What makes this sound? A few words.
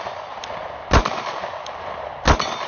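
pistol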